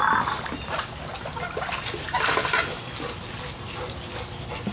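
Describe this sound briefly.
Water splashing as a man and a black Labrador swim in a pool and the dog climbs out by the steps.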